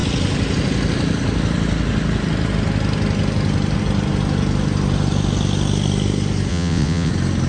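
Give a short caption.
Wheel Horse garden tractor engine running steadily while riding along.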